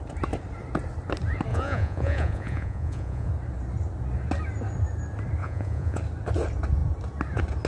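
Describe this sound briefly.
Outdoor tennis court sounds: scattered sharp knocks of tennis balls off racket strings and the hard court.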